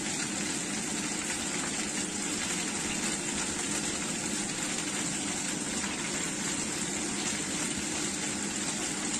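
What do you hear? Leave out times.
Chicken wings and potato cubes sizzling in oil in a frying pan: a steady, unbroken hiss, with a faint steady hum underneath.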